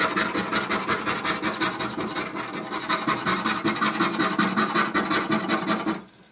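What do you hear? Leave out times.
A coin scraping the latex coating off a paper scratchcard in rapid back-and-forth strokes.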